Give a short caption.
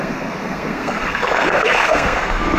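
Small waves lapping and washing against a rocky sea shore, with a few faint knocks.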